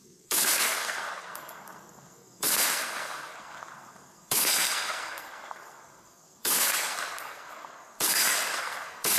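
Six gunshots one to two seconds apart, each trailing off in a long rolling echo.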